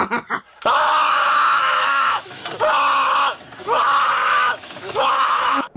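A scream repeated four times in a row, each about a second long and rising in pitch at its start, after a brief choppy stutter at the very beginning.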